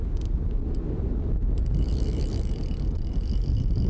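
Wind buffeting the microphone as a steady low rumble, with a few light clicks in the first half and a faint high steady tone from about halfway in.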